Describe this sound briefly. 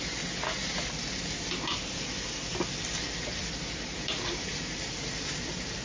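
Chicken breasts and lemon slices sizzling steadily on the hot plates of a George Foreman electric grill. Several sharp clicks of metal tongs against the grill come as the pieces are turned over.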